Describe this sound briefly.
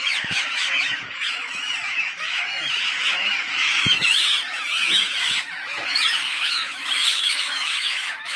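A flock of rose-ringed parakeets calling all at once: many overlapping shrill squawks and screeches making a constant chatter.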